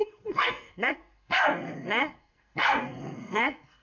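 A puppy barking and yowling back in a quick run of short, pitched vocalisations, about seven in four seconds, several of them rising in pitch at the end.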